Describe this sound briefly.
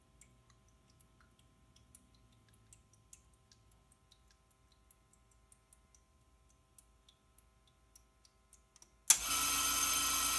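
Rancilio S27 espresso machine's pump motor running with a steady hum, switching itself on and off unbidden.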